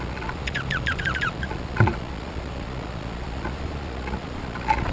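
A small songbird calling: a quick run of about eight falling chirps, with sharp taps on the wooden feeder board before and after. There is a louder rustle near the end.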